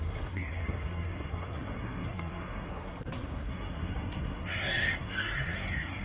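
A large bird calling twice near the end, each call a harsh pitched cry that falls away, over a steady low outdoor rumble. A brief thin high tone sounds for about a second near the start.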